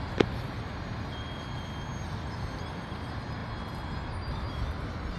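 Strong wind blowing against the microphone: a steady rushing noise with a low rumble. Two sharp clicks come about half a second and about half a second in.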